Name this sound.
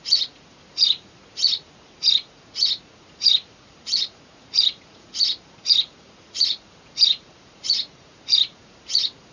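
house sparrow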